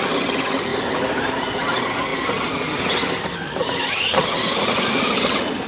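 Losi LMT radio-controlled monster trucks racing on dirt: their electric motors and drivetrains whine, rising and falling with the throttle. A sharp knock comes about four seconds in as a truck lands off a ramp.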